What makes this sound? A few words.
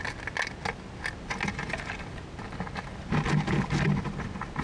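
chipmunk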